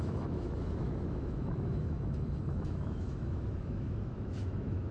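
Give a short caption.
Tram running alongside a tram stop, a steady low rumble.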